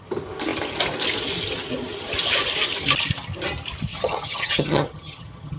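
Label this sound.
water splashing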